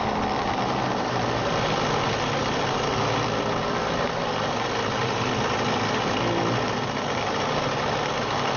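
Bambino go-kart's small engine running steadily at low revs as the kart rolls slowly.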